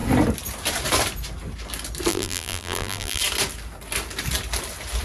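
Packaging crinkling and rustling as a wrapped package is handled and cut open with a knife, with a sharper tearing rustle about three seconds in.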